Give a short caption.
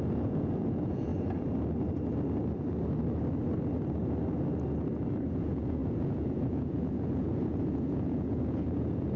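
Airbus A320 jet engines at takeoff power, heard inside the cabin over the wing: a loud, steady rumble of engines and rushing air as the airliner lifts off and climbs.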